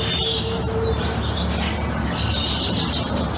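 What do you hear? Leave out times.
A flock of blackbirds calling: many short chirps and whistles throughout.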